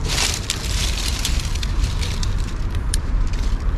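Dry twigs and leaves crackling and snapping at a small wood cooking fire under a pan, scattered sharp crackles with one louder snap about three seconds in, over a steady low rumble.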